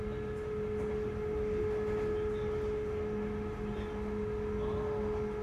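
Running sound of a Sotetsu 8000 series electric train with Hitachi GTO-VVVF control, heard from inside the car: a steady rumble of wheels on track with a hum that holds one pitch.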